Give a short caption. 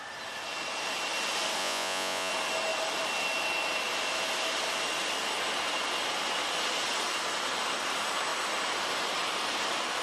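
Jet airliner engines.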